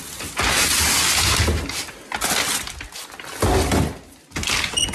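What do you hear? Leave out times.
A front door being opened and passed through.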